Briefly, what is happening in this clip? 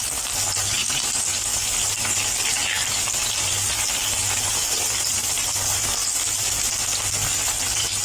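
Coated chicken pieces frying in hot oil in a pan: a steady sizzle with small scattered crackles.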